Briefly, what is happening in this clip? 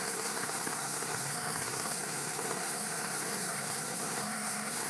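Steady hiss of high-pressure water jetting from a rotary surface cleaner onto clay roof tiles, over the steady hum of the pressure washer's engine.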